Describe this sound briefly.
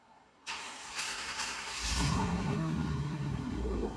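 Chevrolet Camaro IROC-Z28's 305 Tuned Port Injection V8 given a cold start.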